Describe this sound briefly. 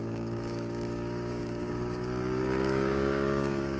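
Suzuki SV650's V-twin engine through an aftermarket Delkevic exhaust, heard on board at track speed with wind rush: the revs drop and climb several times.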